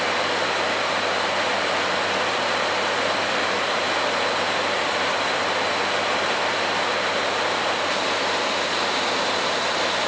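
Steady cockpit noise of an ATR-72-500 with its twin turboprop engines running: an even, loud rushing hiss over a constant low propeller drone.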